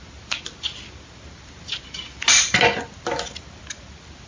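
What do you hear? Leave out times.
Double-sided tape being pulled from its roll and pressed onto card stock, with paper rustling: intermittent short crackles and taps.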